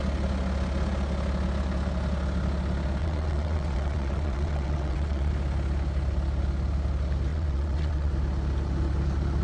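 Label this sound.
diesel engine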